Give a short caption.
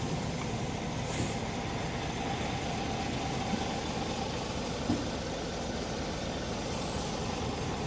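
Scania G400 tractor unit's diesel engine idling steadily, heard from inside the cab.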